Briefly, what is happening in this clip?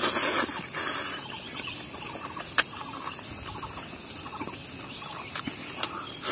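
Close-up eating sounds of a man chewing rice and spicy crab curry eaten by hand: wet chewing and smacking, with a few sharp clicks.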